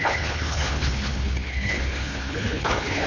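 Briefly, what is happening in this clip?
Radio-controlled model cars racing, their motors making high rising and falling sounds over a steady low hum. A few sharp knocks come through.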